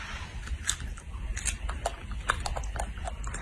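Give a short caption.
Baby macaque biting and chewing strawberries: a scatter of short, wet clicks and smacks over a low hum.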